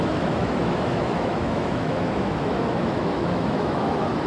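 Creek water rushing over rocks through a cave: a loud, steady, even rush.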